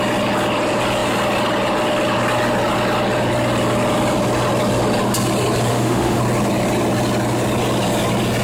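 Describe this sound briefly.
Steady drone of a Cirrus single-engine airplane's piston engine and propeller in flight, heard inside the cockpit cabin.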